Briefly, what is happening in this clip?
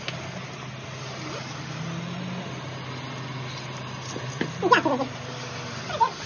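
A steady low mechanical hum, like an engine running.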